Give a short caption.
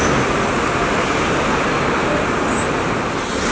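Steady city traffic noise: many cars running and passing in slow, congested street traffic.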